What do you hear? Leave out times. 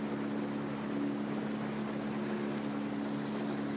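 Tour boat's motor running steadily while under way, a constant hum over a steady rushing noise of water and wind.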